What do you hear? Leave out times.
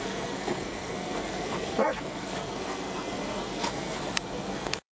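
Steady road and engine noise of a vehicle driving, heard from inside.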